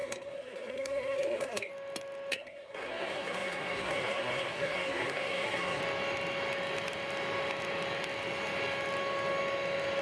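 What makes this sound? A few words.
machine hum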